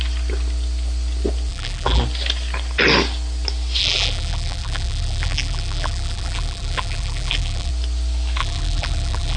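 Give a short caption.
A person eating a burger meal close to the microphone: a handful of short, noisy mouth sounds.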